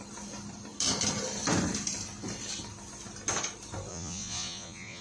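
Wire-mesh spider strainer knocking and scraping against a metal kadai as fried murukku is lifted out of hot oil, with three sharp clinks about one, two and three and a half seconds in. Under it is a faint steady sizzle: the oil's bubbling has died down, the sign that the murukku is fried through and ready to take out.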